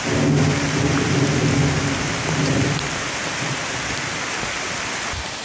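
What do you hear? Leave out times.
Steady rain falling on leaves and the trail, an even hiss that shifts slightly in level a few times.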